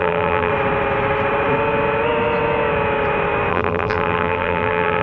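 DJI FPV quadcopter's motors and propellers running at a steady cruise, a droning multi-tone whine that rises slightly in pitch about two seconds in.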